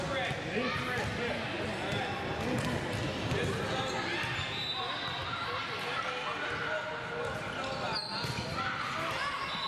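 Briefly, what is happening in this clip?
Indistinct chatter and calls from many overlapping voices in a large, echoing gymnasium, with balls bouncing on the hardwood floor.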